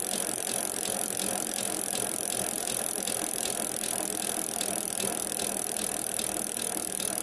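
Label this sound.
surf, machine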